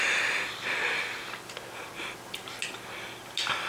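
A man drinking vinegar brine straight from a glass jar of pickled pigs' feet: two hissy breaths or slurps in the first second and a half, then quieter sips, with a short sharp sound near the end.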